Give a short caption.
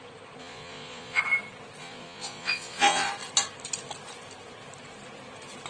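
Hand mixing a moist vegetable and flour mixture in a stainless steel bowl, the bowl giving scattered clinks and a couple of brief metallic rings.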